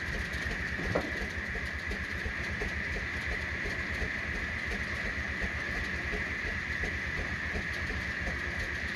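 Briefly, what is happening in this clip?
A steam engine runs a belt-driven circular saw, with a low engine beat under a steady high whine from the spinning blade.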